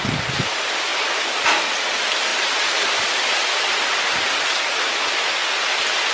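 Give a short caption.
Strong wind rustling through tree foliage: a steady leafy hiss that slowly swells and eases.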